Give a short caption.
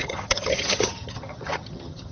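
Scattered metal clicks, clinks and short rattles from a homemade metal spreader bar being locked onto one of a tractor's three-point lower lift arms and a tape measure blade being pulled out against it.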